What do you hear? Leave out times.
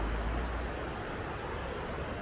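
Steady rushing roar of the Niagara River's whitewater rapids.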